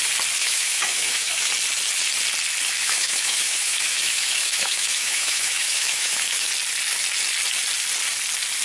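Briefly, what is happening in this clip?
Italian sausages with onions and green peppers sizzling steadily in a cast iron skillet over a wood fire, with a few small pops scattered through.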